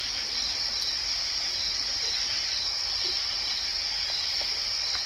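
Chorus of night insects: a faint, steady high-pitched drone that holds unchanged throughout.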